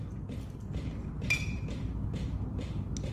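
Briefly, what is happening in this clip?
Metal spoon clinking against a glass food container while scooping stew: four sharp clinks with a short ring, the third the loudest.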